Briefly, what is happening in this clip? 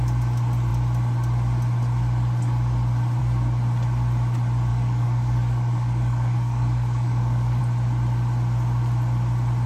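A steady low machine hum runs throughout at an even level, with a slow throb beneath it. Three brief sharp clicks stand out.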